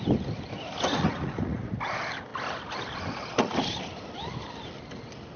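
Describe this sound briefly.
Traxxas Rally VXL RC car's brushless electric motor whining, its pitch rising and falling again and again as the car speeds up and slows, with bursts of noise from the tyres spinning in snow.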